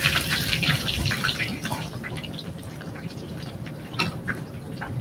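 Breaded chicken frying in hot oil in a skillet: faint, irregular crackling and popping, with one louder click about four seconds in.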